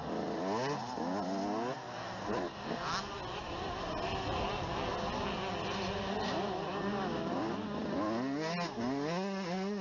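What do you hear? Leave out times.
Motocross bike engine heard from on board, revving hard and dropping back over and over as the rider accelerates, shifts and brakes around the track.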